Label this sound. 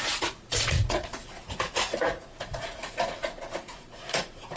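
card pack wrapper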